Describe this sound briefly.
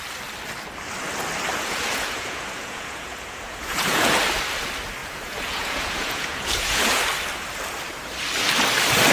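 Small waves breaking and washing up a sandy beach.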